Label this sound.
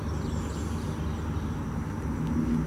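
engine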